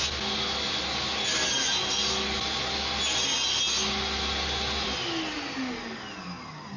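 Table saw running with a plywood crosscut sled on it, with a few short rasping bursts of wood rubbing on wood as the sled and cut pieces are moved. About five seconds in the saw is switched off and its motor winds down, the hum falling steadily in pitch and fading.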